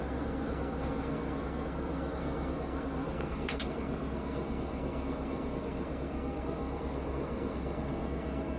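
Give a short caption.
Steady low drone of a tanker's engine and shipboard machinery, heard on board while the ship is under way. A few brief clicks sound over it.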